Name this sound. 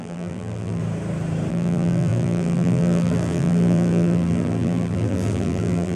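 vehicle engine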